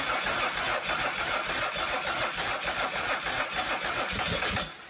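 Mercedes OM603 turbo-diesel straight-six being cranked over by its starter, beating evenly on compression, with a few stronger beats near the end as it almost catches. The cranking stops suddenly about four and a half seconds in without the engine running. It is a hard start on a long-stored engine with freshly fitted glow plugs.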